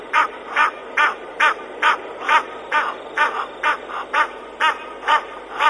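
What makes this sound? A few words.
animal call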